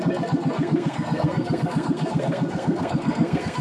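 The small petrol engine of an outrigger fishing boat running steadily under way, an even fast chugging of about nine beats a second.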